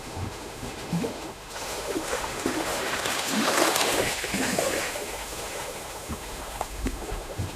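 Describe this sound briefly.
Small sea waves washing over and trickling off the rocks of a shallow shoreline.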